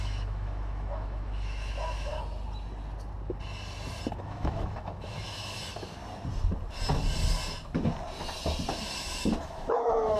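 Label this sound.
breathing apparatus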